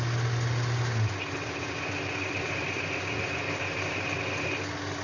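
Boxford lathe running while a parting-off tool feeds into a spinning aluminium bar. About a second and a half in a steady high tone from the cut comes in over the machine's hum and holds until near the end.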